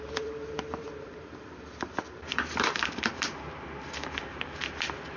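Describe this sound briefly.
Flour being poured from a bag into a glass bowl: soft rustling of the bag and falling flour.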